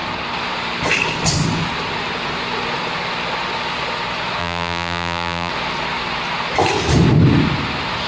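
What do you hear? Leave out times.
A W-F700-02 twin-nozzle weigh filling machine filling two plastic pails.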